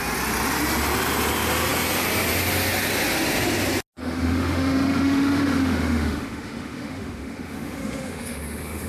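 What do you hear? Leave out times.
Automated side-loader garbage truck pulling up with its engine running, and a few sharp clanks and bangs as its hydraulic arm grabs, lifts and dumps a recycling cart. The engine revs up, rising in pitch, before the sound cuts off abruptly and another garbage truck's engine is heard running as it approaches.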